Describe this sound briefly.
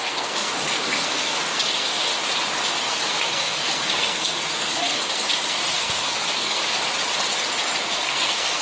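Heavy rain falling steadily, with scattered close taps of drops striking nearby surfaces.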